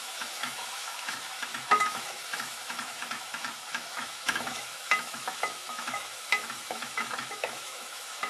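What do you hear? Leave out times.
Diced red onion sizzling in melted butter in an aluminium pot, stirred with a slotted wooden spoon that scrapes and taps against the pot over and over in irregular clicks.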